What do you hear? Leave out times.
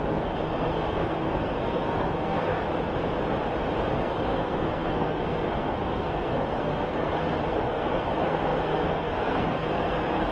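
Honda ST1300's V4 engine droning steadily under a constant rush of wind and road noise on the moving motorcycle.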